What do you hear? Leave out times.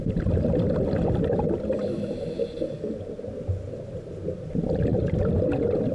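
Scuba diver breathing through a regulator underwater.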